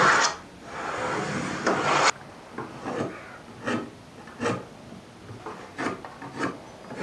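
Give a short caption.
Hand tools working a wooden board: a chisel paring out a V-notch.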